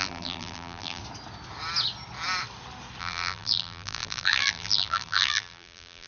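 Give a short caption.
Little wattlebird giving loud, harsh, repeated calls.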